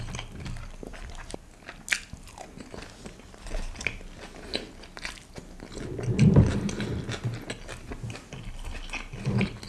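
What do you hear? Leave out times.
Close-up crunching and chewing of crisp deep-fried snacks, with sharp crackles as the fried coating is bitten.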